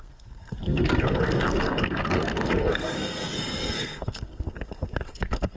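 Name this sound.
underwater bubbles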